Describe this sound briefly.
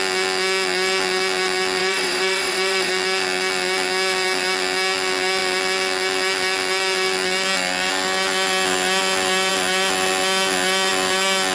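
RO-JETT .51 two-stroke model glow engine running steadily under load on a 10x6 propeller, at around 11,000 rpm.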